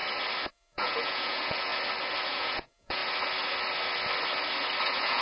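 Steady hiss of cockpit background noise on a DC-9's cockpit voice recorder during engine start, with a faint steady hum beneath. The recording drops out briefly twice, just under a second in and about three seconds in.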